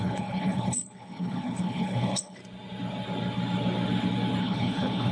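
TIG welding arc buzzing steadily while a chromoly roll-cage tube is tack-welded. The arc cuts off about half a second in and strikes again about a second and a half later.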